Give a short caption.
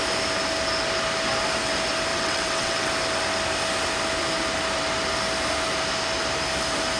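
Airport apron ambience: the steady whooshing drone of jet aircraft engines.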